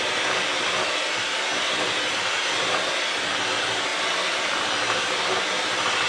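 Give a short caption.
Electric mixer running steadily, whipping a pot of mashed potatoes.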